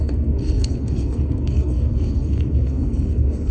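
Light clicks and scrapes of a metal hex driver working at a small grub screw, bunched in the first two to three seconds, over a steady low hum.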